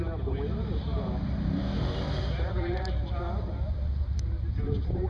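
Low, steady rumble of cars idling in a drag strip's staging lanes, under voices talking.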